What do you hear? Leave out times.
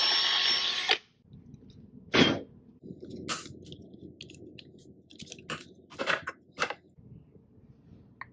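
Ridgid cordless drill spinning up and running steadily as its bit bores through PVC pipe, the motor whine stepping up slightly in pitch a couple of times.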